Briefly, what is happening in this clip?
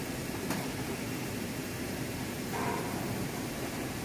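Steady mechanical noise of sweet-potato processing machinery running.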